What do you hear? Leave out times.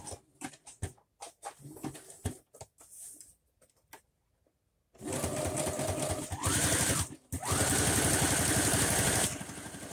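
Electric sewing machine zigzag-stitching through layered paper, running in spurts.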